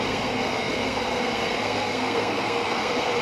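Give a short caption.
Diesel freight locomotive passing close by.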